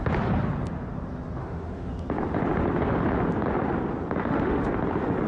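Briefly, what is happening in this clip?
Aerial fireworks going off overhead.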